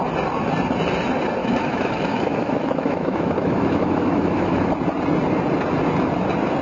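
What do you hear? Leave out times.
Roller coaster heard from on board: a steady rush of wind and rumble of the cars running on the steel track.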